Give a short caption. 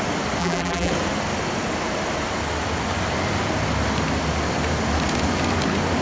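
Steady noise with a low hum underneath and a few faint clicks.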